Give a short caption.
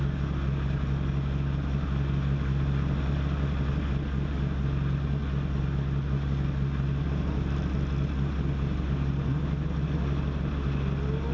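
Citroën rally car's engine idling steadily in neutral, heard from inside the caged cabin.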